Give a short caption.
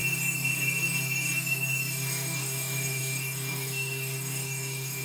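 Daewoo DMV-500 vertical machining center's spindle running at its top speed of 10,000 RPM: a steady, unchanging hum with thin high whining tones over it.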